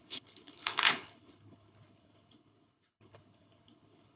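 Flexible corrugated plastic conduit being handled and a wire pushed into it. There is a short scraping rustle about a second in, then light scattered clicks.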